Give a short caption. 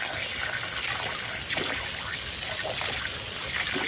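Garden hose spraying a thin stream of water into a plastic basin of water, a steady trickling splash, with small uneven splashes as a young raccoon paws at the stream.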